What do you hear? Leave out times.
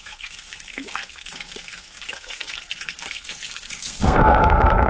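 Garden pond fountain.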